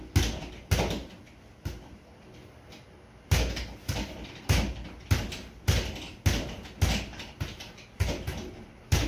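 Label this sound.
punching bag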